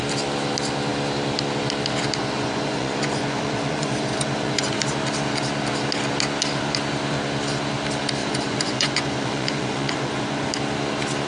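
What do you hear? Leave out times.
Kitchen knife dicing tomatoes on a wooden cutting board.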